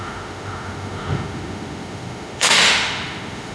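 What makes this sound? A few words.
revolver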